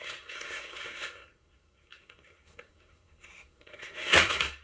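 Battery-powered toy dinosaur clattering as it walks on a wooden floor, its plastic mechanism rattling, then one loud, short, noisy burst about four seconds in.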